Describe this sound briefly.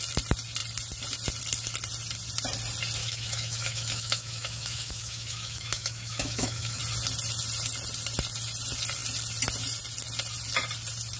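Chopped onion sizzling in hot oil in a small stainless steel saucepan.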